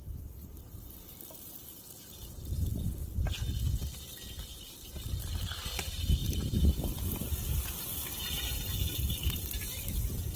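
Flatbread dough frying in a wide pan of hot oil over a wood fire, sizzling, with the sizzle growing stronger about two-thirds of the way through. An uneven low rumble runs underneath.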